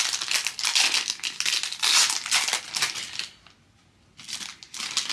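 Foil wrapper of a Panini Mosaic football card pack being torn open and crinkled by hand: a long stretch of crackling, a short pause, then a second, shorter burst of crinkling near the end.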